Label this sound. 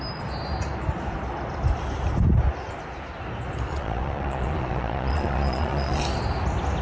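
outdoor ambience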